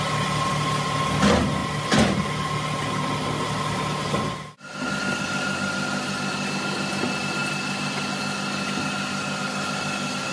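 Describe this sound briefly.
Steady hum of workshop machinery running.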